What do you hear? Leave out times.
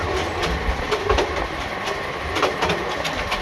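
Passenger train carriage running on the track, heard from an open door.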